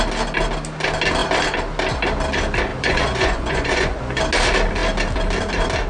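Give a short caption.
A silicone pastry brush spreading cooking oil across a flat metal tawa.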